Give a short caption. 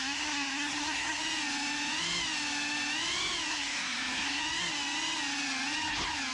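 Small FPV drone's brushless motors whining, heard from the drone itself, the pitch rising and falling with the throttle.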